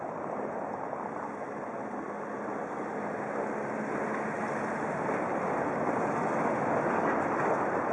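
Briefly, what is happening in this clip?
Busy street ambience: indistinct crowd chatter under the steady noise of traffic.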